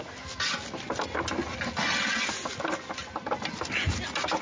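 Leafy greens being cut against a curved sickle blade by hand: quick, irregular crisp snips with rustling of the leaves.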